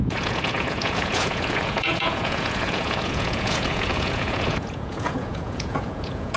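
A saucy red stew sizzling and bubbling in a wide pan as a wooden spoon stirs it, with a steady hiss that drops to a softer simmer about four and a half seconds in. Sharp utensil clicks against the pan, loudest twice about one and a half seconds in, with lighter clicks later.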